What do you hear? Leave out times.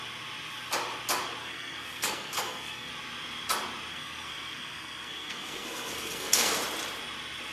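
Hammer blows on a steel band saw blade at a filing bench: a single loud ringing strike.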